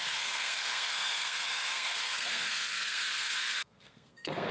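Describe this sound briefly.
CNC plasma cutter torch cutting steel plate.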